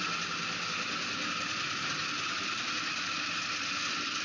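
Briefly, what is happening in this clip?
Several sport motorcycles running together at a stop, their engines idling under a steady high-pitched hiss.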